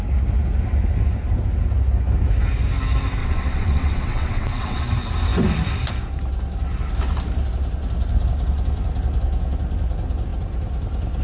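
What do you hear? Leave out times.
Steady low rumble of a car driving slowly over a rough road, with a few faint clicks and a short creak.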